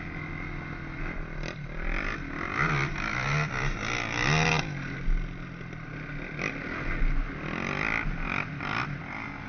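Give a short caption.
Sport ATV engine running and revving up and down while riding over a dirt track, with frequent sharp knocks and buffeting on the microphone.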